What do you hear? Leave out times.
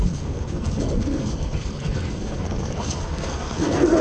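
Dogs whining and yipping while running and playing on gravel.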